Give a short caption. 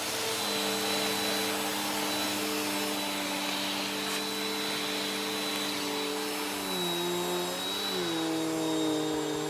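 Bissell PowerForce Helix upright vacuum cleaner running with a steady motor whine.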